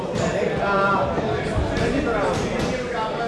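Voices shouting around a boxing ring during a bout, with a few sharp knocks of boxing gloves landing in between.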